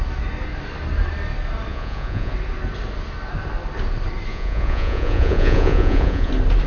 wolfsburg, willy brandt platz, hotel, flur, aufzug, foyer
schritte auf dem hotelflurteppich, holen und fahrt mit dem aufzug, gang aus dem foyer
soundmap:
social ambiences, topographic field recordings